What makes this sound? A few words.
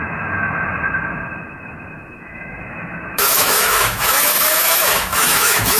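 RC car motor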